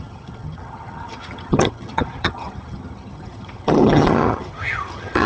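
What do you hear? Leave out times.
Three-barrel aluminium hand injector being filled from glass measuring cups of hot liquid plastic.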